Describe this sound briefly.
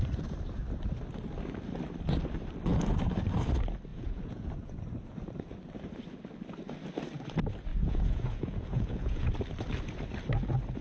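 Wind buffeting the microphone as a steady low rumble.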